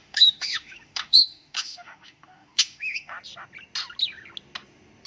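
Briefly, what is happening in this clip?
A king budgie (exhibition budgerigar) chattering. It starts with sparse single clicks.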